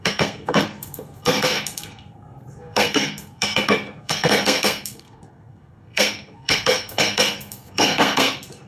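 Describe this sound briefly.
Wood chisel being struck over and over, chopping a row of mortises into a wooden rail.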